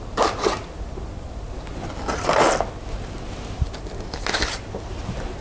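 Small white paper gift box being handled and opened by hand: a few short rustles and scrapes of paper and card, the loudest about two and a half seconds in.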